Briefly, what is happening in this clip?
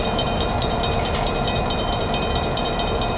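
EMD GP9 diesel-electric locomotive's 567 two-stroke diesel engine running steadily at low power, with an even, unchanging hum.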